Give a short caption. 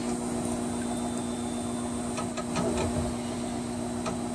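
RCA SJT400 CED videodisc player running its mechanism after auto-loading a disc, as it spins up to start playing.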